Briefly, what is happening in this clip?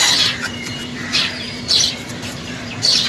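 Small birds chirping on and off, over a faint steady hum.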